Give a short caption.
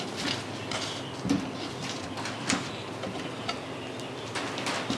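Circular saw making a long cut through a sheet of plywood.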